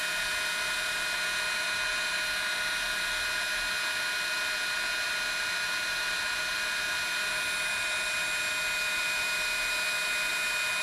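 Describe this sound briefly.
Cordless heat gun running steadily, its fan blowing with a constant whine, as it shrinks heat-shrink tubing over crimped wire connections.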